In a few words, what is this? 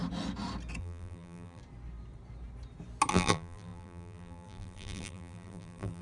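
hand file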